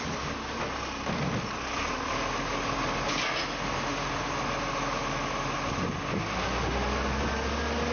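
Dennis dual-control waste truck running as it moves along the street, a steady engine drone with a couple of clunks; the engine note rises slowly over the last few seconds.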